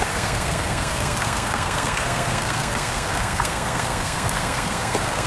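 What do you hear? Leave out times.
Sliced onions frying in hot oil.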